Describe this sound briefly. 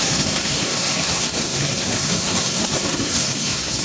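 Robotic MIG welding arc running continuously, a steady dense crackle and sizzle with spatter, over a steady low hum.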